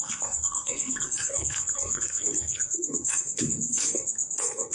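Wet chewing and lip-smacking while eating soft, ripe jackfruit bulbs, with several sharper smacks in the second half. A steady, high-pitched pulsing tone runs underneath.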